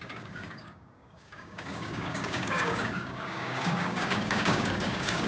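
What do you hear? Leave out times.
Sectional garage door pulled down by hand, freed from its opener.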